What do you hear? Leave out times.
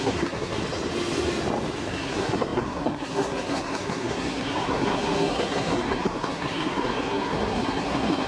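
Cars of a mixed freight train rolling past: a steady, continuous rolling noise of steel wheels on rail, with irregular clicks as the wheels cross the rail joints.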